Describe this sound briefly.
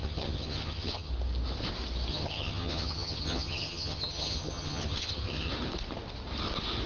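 Footsteps rustling and crunching through dry fallen leaves and snapping small twigs on a forest floor, with faint high bird chirps now and then.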